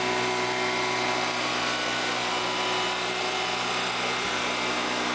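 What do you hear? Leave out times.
Freshly rebuilt Honda EV6010 generator engine running steadily on its break-in run, held below the full 6,000-watt load.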